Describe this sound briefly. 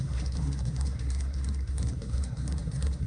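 Lifted Jeep's engine running with a loud, deep, steady rumble as it rolls slowly out of a shop bay.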